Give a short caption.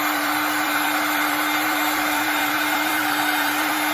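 Handheld electric heat gun blowing hot air onto a wax candle to melt its surface: a steady fan rush with a motor hum.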